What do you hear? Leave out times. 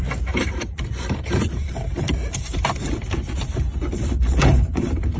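Plastic clicks and knocks as an aftermarket head unit and its fascia are pressed into a car dashboard and clipped into place, over a steady low hum.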